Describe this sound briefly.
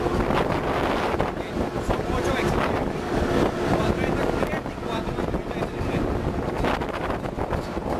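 Wind buffeting the microphone on a warship's open deck, a steady rushing noise with no break.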